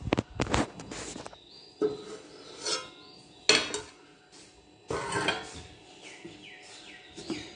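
A stainless steel cooking pot clinking and knocking against the counter and tray as it is handled and set down, with several sharp metallic knocks, some ringing briefly. The loudest knock comes about three seconds in. A steady rushing noise cuts off abruptly right at the start.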